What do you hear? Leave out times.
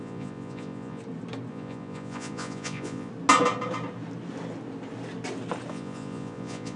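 Light metallic clicks and clinks from handlebar parts being handled and tightened on a bicycle.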